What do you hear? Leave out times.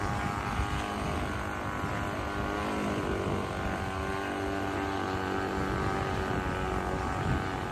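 Radio-controlled model airplane's small engine and propeller running at a steady speed, a constant drone, with wind buffeting the microphone.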